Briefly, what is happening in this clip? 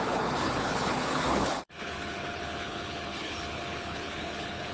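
Concrete mixer trucks running: heavy diesel truck noise with a steady whine.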